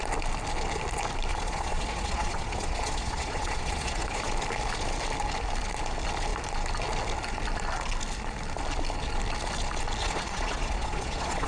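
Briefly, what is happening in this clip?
Many yellowjacket wasps buzzing inside a plastic wasp trap, heard through a microphone clipped to the trap: a steady mid-pitched drone of wings with a dense crackle of small ticks.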